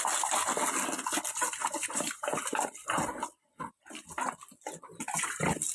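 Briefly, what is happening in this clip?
Pigs at a concrete trough.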